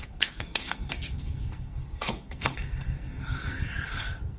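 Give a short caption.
Tarot cards being shuffled by hand.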